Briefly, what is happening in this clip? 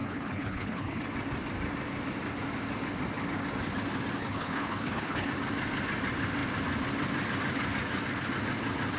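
Diesel-electric freight locomotives running as they haul a train of hopper cars, a steady engine sound that grows louder as they come closer.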